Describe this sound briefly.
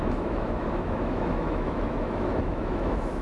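Steady road and wind noise of a car travelling at highway speed, picked up by a microphone mounted outside the car.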